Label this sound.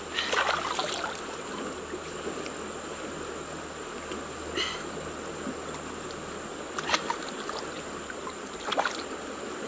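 fish cleaning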